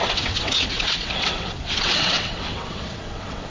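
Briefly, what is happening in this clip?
Scattered airsoft gunfire.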